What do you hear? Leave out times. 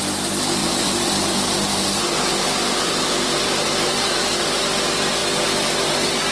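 Rice mill machinery running with a loud, steady mechanical drone and hum.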